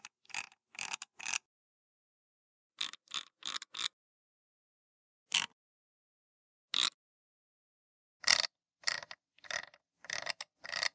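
Computer mouse scroll wheel flicked in short spurts, each a quick burst of ratcheting wheel clicks. The bursts come in quick runs of four to six with pauses between, and there are two single flicks in the middle.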